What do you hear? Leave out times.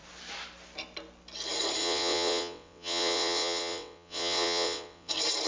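Hand thread chaser cutting threads into a slow-turning end-grain wood insert on a lathe.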